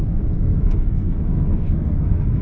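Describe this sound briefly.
A car driving: steady low rumble of engine and road noise, with faint scattered ticks throughout.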